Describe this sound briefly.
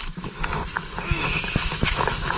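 Irregular knocks, scrapes and rustles of snow and ski gear against a body-worn camera as a fallen skier moves about in the snow.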